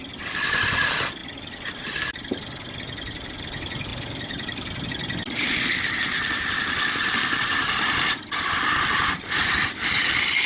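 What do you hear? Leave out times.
Turning tool cutting into wood spinning on a lathe: a scraping hiss with a high whine, breaking off and resuming abruptly many times.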